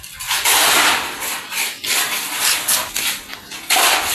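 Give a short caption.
A steel shovel scraping and scooping through wet mud on a concrete floor, four strokes at uneven intervals.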